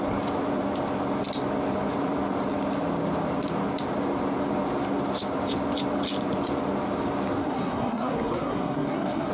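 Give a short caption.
Small, sharp metal clicks and light taps at irregular intervals as a folding knife's parts and tiny screws are handled during disassembly, over a steady low background hum.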